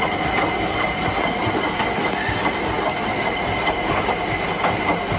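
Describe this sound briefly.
Hotpoint Extra WMXTF742 front-loading washing machine tumbling a wash load: soapy water sloshing and clothes dropping in the turning drum with frequent soft knocks, over a steady whine.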